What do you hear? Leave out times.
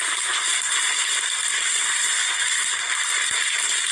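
Plastic packaging rustling and crinkling steadily as a parcel is unwrapped by hand.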